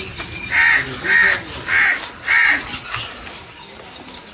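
A bird calling four times in quick succession, short calls evenly spaced about half a second apart.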